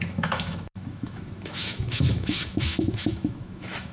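Hand trigger spray bottle spritzing liquid onto film-covered car bodywork: about five quick hissing squirts in a row around the middle, with trigger clicks. A few light clicks and taps come before the spraying, and a low thump near the end.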